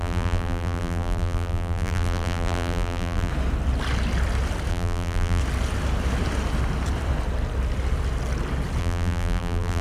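Wind rumbling steadily on the microphone over the wash of waves on open water.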